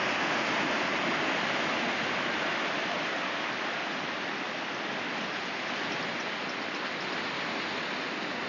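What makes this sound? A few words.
surf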